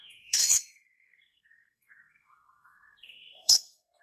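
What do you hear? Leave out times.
Olive-backed sunbird calling.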